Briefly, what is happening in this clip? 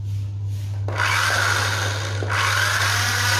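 Toy RC car's small electric drive motors whirring as its wheels spin: a string of short bursts.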